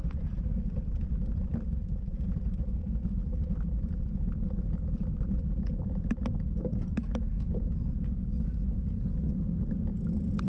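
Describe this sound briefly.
Wind buffeting the microphone of a bicycle-mounted action camera, mixed with the steady rumble of the tyres on the road while riding.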